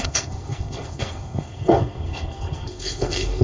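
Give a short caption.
Chopsticks stirring and tossing jjajang ramen noodles in a metal pan: soft wet stirring with scattered small clicks, and three louder knocks against the pan spread over the stretch.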